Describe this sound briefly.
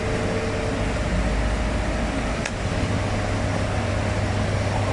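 Steady machine hum with an even hiss.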